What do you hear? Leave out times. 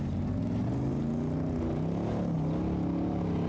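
Lifted 4x4 pickup truck's engine revving while driving through a deep mud bog, its pitch rising and falling repeatedly as the throttle is worked.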